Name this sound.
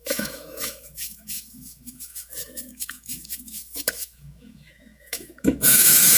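face washing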